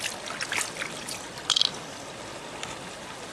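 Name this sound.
mussel shell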